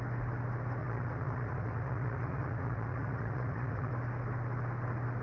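Steady low hum with an even hiss behind it, without change: background room noise.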